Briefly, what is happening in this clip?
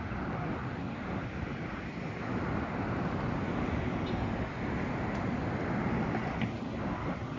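Street traffic noise with vehicles passing.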